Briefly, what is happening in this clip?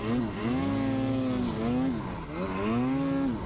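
Mountain snowmobile's two-stroke engine revving hard under load in deep snow.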